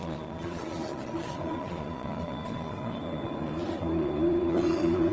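Cabin noise of an electric bus on the move: road noise and drive hum, with a steady whine that comes in about three and a half seconds in and holds one pitch.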